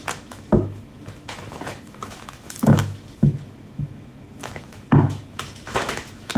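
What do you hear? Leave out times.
A deck of reading cards shuffled by hand.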